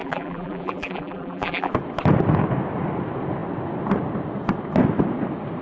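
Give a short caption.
Aerial fireworks shells bursting overhead.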